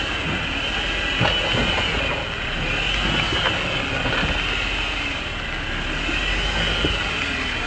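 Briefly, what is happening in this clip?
Jeep Wrangler engine running steadily under load as it crawls up a rock ledge, with tires grinding on rock.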